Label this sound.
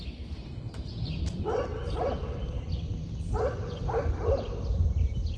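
dog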